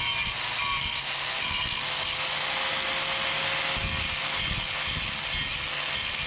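Angle grinder running steadily, its disc grinding the cut end of a motorcycle's metal underbelly exhaust to level it off. A steady motor whine sits over dense grinding hiss.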